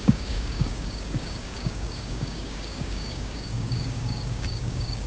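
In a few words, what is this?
cricket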